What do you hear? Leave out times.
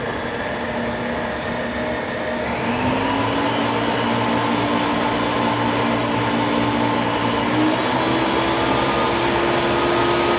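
Countertop blender on its puree setting, blending canned tomatoes with onion, garlic and basil into a sauce.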